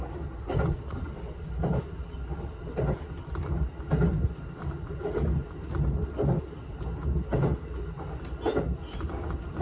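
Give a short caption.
Shinano Railway SR1-series electric train running along the track, heard from the driver's cab.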